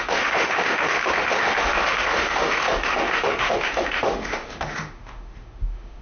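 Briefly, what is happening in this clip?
Audience applauding.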